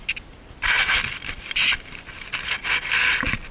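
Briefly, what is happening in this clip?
Scraping and rubbing noise in three bursts.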